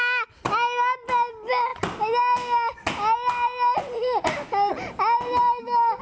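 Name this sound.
laughter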